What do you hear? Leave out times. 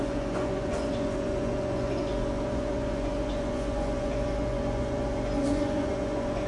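Interior ride noise of an SMRT C751B (Kawasaki–Nippon Sharyo) electric metro train slowing to a stop at a station platform.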